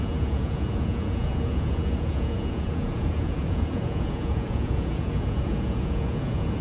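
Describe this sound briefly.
Jet aircraft turbine noise running steadily: an even roar with a low rumble and a high whine held at one pitch.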